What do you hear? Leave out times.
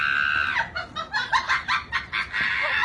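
A domestic cat yowling in two long, drawn-out calls.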